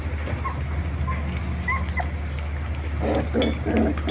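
Puppies making short, high whimpering squeaks, then a few quick lower whines near the end, over a steady low hum.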